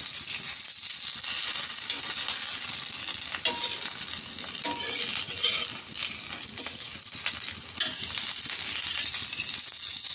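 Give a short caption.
An egg frying on a flat griddle.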